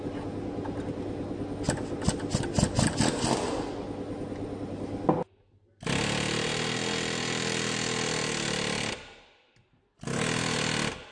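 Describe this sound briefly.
Ingersoll Rand 114GQC air hammer with a punch tip hammering an old, corroded bush out of a suspension arm.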